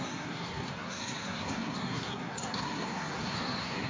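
Outdoor ambience: a steady background hiss with scattered short, high chirps and a couple of soft clicks, the louder ones about 2.3 seconds in.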